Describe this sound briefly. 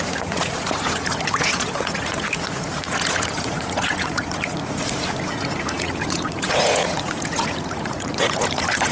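Water sloshing and trickling around a camera held under the surface, with frequent small knocks and crackles.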